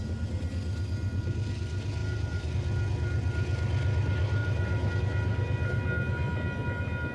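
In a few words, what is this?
train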